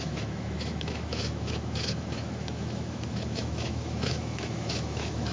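Flint knife slicing a strip from deer rawhide, a quick rasping scrape with each short stroke, about three strokes a second.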